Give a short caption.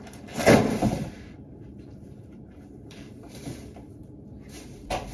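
Knocks and thumps of a door and handled objects as someone comes into a small room.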